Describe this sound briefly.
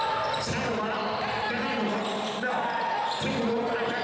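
Indoor basketball game in an echoing gym: a basketball bouncing on the hardwood floor among the continual calls and chatter of players and spectators.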